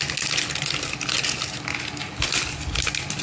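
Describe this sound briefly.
Plastic packaging crinkling in quick, irregular crackles as it is handled.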